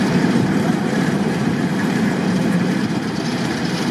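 Diesel shunting locomotive D4106 with its English Electric six-cylinder engine idling steadily.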